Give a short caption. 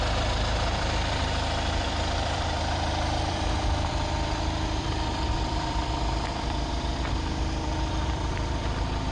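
Hyundai Grand Starex van engine idling steadily.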